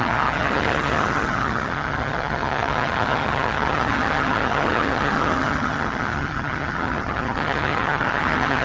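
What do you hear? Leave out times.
Road traffic on a city street: cars driving past one after another, swelling and fading as each goes by.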